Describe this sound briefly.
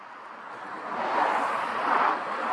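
Heavy hail shower: a steady rushing hiss of hail and wind.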